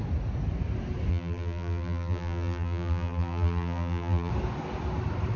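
Wind buffeting the phone's microphone: a steady low rumble.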